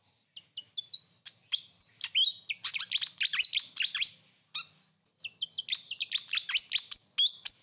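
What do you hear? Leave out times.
Grey fantail singing.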